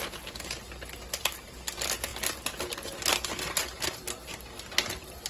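Zip-top plastic bag crinkling and rustling in quick, irregular crackles as it is handled with wet fish inside, over a kitchen tap running steadily into a stainless-steel sink.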